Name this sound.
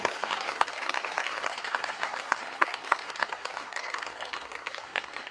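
applause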